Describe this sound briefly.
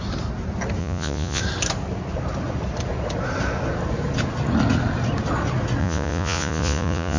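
Car being filled at a gas pump.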